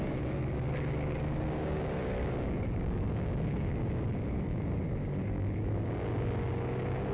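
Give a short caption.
Racing motorcycle engine heard from an onboard camera at speed on a track, repeatedly revving up and dropping back as it accelerates, shifts and slows for corners, over heavy wind noise on the microphone.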